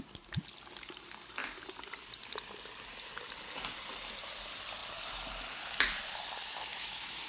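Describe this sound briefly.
A drink sloshing and trickling in a tumbler.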